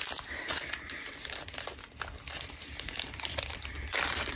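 Small zip-top plastic bag of wax melts crinkling and crackling as it is handled and opened, with one louder rasp about four seconds in.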